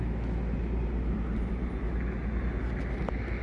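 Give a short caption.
Steady road-traffic noise: a vehicle running on the road, a low rumble with a hiss over it.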